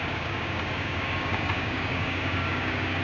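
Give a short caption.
Isuzu Giga truck's diesel engine idling steadily, heard from inside the cab.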